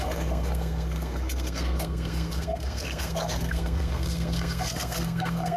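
A dog panting while walking on a leash, with scattered footsteps and scuffs on a sandy trail, over a steady low hum.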